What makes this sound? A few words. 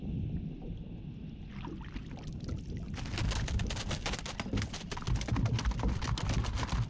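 landing net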